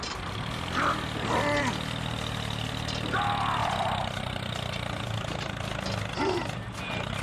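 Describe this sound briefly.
Small metal chain clinking and rattling as it is handled, in scattered light clicks.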